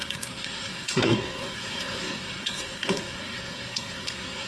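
Small plastic clicks and knocks as wire-harness connectors are worked loose and pulled off a bill validator's control board, with handling of the board and its wires. The clicks come irregularly, the loudest about a second in.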